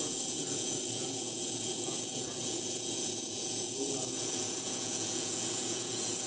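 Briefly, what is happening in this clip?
Ultrasonic cleaner running: a steady hiss with a faint hum of several steady tones underneath, as the ultrasound works through an isopropanol bath to clean a crashed disk-drive head.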